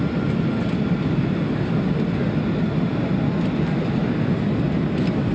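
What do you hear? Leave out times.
Steady roar of a Boeing 737 cabin heard from a window seat on approach: engine noise and the rush of air past the fuselage.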